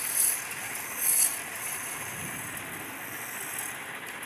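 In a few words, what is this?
wood lathe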